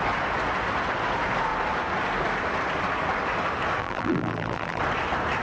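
A crowd applauding: steady, dense clapping.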